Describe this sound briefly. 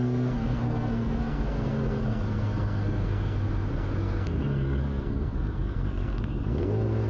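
Kawasaki Ninja ZX-10R's inline-four engine heard from the rider's helmet while riding, with wind noise.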